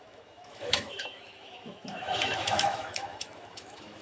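A few light knocks and clicks of a large knife blade against a wooden chopping block as fish is cut, irregularly spaced, with a small cluster near the end.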